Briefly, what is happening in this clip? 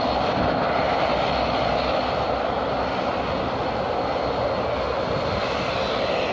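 Emirates Boeing 777's twin jet engines at takeoff thrust as the airliner lifts off and climbs out.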